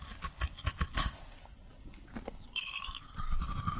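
Close-miked crunching and chewing of candy: a quick series of sharp crunches in the first second or so, then a denser crackling stretch from a little under three seconds in.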